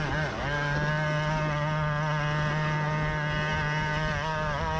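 Sur-Ron 7 kW electric dirt bike's motor and drivetrain whining at a steady speed, the pitch dipping and rising briefly about half a second in and again near the end.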